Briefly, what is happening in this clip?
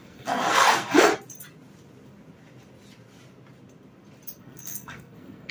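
Objects being handled at close range: scattered knocks and clicks mixed with several short scraping or rubbing swishes.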